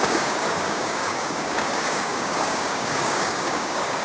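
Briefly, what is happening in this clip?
Sea waves washing, with wind.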